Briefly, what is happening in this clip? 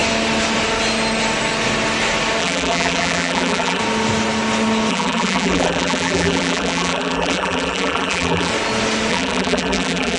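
Hydraulic cardboard baler running.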